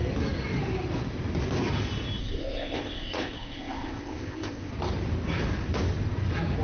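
Muay Thai pad work: irregularly spaced strikes smacking into the pads, about six in all, the loudest just before the end, over a steady low room hum.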